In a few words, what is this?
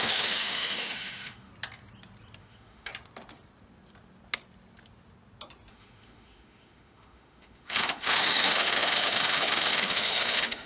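impact wrench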